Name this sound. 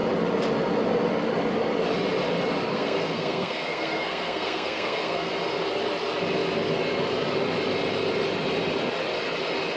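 vacuum cleaner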